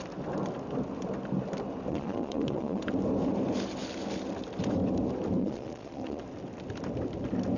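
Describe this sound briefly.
Thunderstorm: heavy rain hissing.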